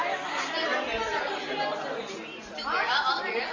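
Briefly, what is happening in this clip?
Several people talking at once: overlapping group chatter in a large room.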